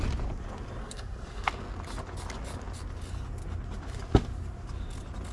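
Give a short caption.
Clothing rustling and being handled as snow pants are pulled up and a hoodie is unfolded, over a low steady rumble.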